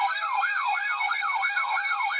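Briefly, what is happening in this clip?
Weather radios sounding their alert for a flash flood warning.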